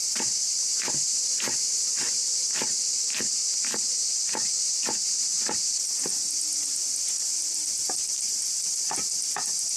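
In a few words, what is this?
knife chopping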